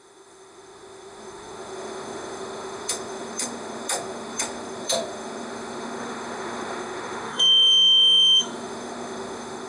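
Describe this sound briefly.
Homemade Arduino-controlled 4000 W amplifier dummy load powering up: a click of its power switch.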